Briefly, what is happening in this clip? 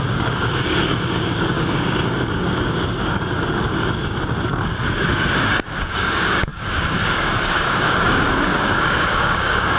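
Skydiving freefall wind rushing over the camera's microphone as a steady, loud noise.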